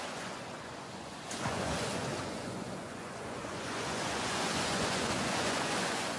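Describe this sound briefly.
Surf breaking and washing up the beach.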